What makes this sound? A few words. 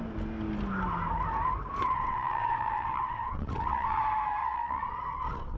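sports car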